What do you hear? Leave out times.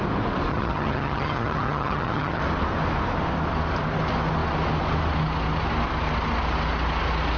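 Fire engine's engine running steadily and loudly.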